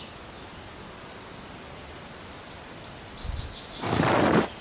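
Small birds chirping, a string of short high chirps over a faint outdoor background, then about four seconds in a short, loud burst of rustling noise lasting under a second.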